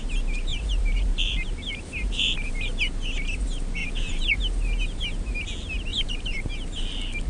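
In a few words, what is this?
chicks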